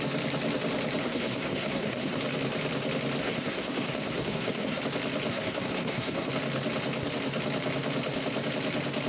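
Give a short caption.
Teletype Model 33 ASR printing a BASIC program listing: a rapid, even clatter of the print mechanism striking character after character, over a steady hum.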